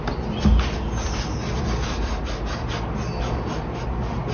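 Hands handling bicycle parts during assembly: a knock at the start and another soon after, then faint rubbing and small scattered ticks of metal parts being fitted.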